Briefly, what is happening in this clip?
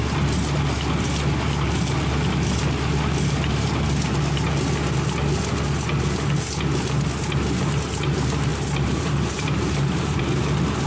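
Heidelberg Quickmaster DI 46 Plus four-colour offset litho press running at a steady speed: a loud, even, dense mechanical clatter over a constant low hum.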